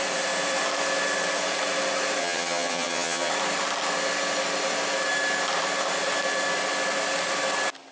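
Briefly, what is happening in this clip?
Canister vacuum cleaner running with a steady rushing noise and a thin whine.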